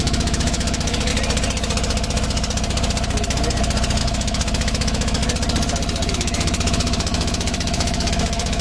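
A wooden fishing boat's engine running steadily with a fast, even pulse.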